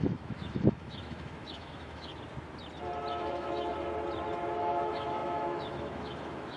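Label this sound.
train horn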